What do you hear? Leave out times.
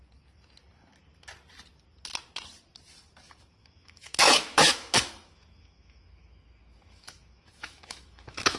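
Packing materials handled while a parcel is wrapped: four bursts of rapid sharp crackling.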